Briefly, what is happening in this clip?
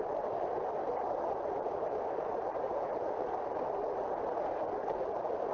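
A steady, even noise with no clear tones or rhythm.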